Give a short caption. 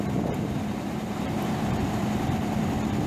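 Cummins ISX 14.9-litre inline-six turbo diesel of an International 9400i semi truck running steadily.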